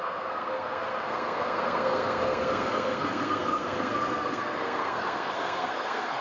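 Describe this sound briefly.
A VL80T twin-section AC electric locomotive and its passenger coaches passing at speed.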